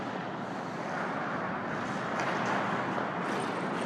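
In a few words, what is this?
ice skates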